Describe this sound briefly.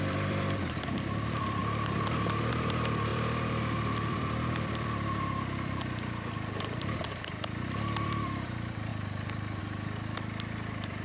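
Benelli TNT 300's parallel-twin engine running at steady revs while riding a dirt road.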